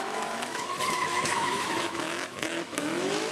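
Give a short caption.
Drift cars at full throttle: engines revving hard, their pitch swinging up and down through the rev range, while the rear tyres squeal and hiss in long slides.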